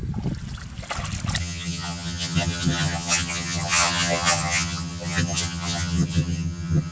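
Wind buffeting the microphone, with irregular splashing and sloshing of shallow muddy water as a person wades and gropes through the mud by hand.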